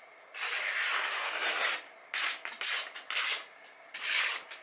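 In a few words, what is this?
paper cutting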